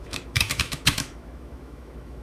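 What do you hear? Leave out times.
Computer keyboard typing.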